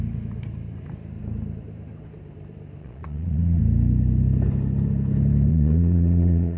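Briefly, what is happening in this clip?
Jeep engine revving up and easing off again and again as it crawls over uneven dirt and rock.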